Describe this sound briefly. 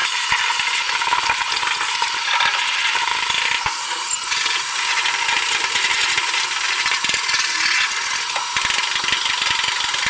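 Vacuum cleaner running steadily.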